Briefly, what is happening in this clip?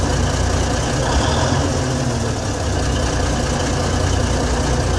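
Cummins 350 Small Cam diesel truck engine of a Crane Carrier drill-rig carrier idling steadily.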